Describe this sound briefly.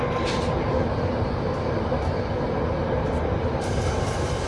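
London Underground 1972 Stock train running between stations, heard from inside: a steady rumble of wheels on rail with a constant hum.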